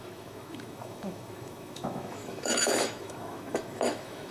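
Tableware sounds: spoons and forks clinking and scraping against bowls and plates as food is served and eaten, a few short sharp clinks, the loudest a little past halfway.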